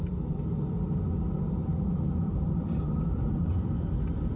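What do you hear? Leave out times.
Cabin sound of an Airbus A320-216 with its CFM56 engines running as the jet taxis onto the runway: a steady low rumble with faint whining tones.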